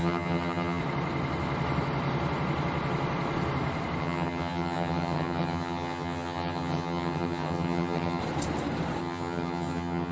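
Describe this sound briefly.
Nissan Diesel KL-UA452KAN city bus under way, its diesel engine running steadily with small changes in pitch as it drives.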